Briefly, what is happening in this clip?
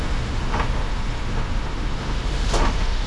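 Cabin sound of an Iveco Crossway city bus on the move, with a steady low engine and road rumble and frequent rattles and knocks from the interior.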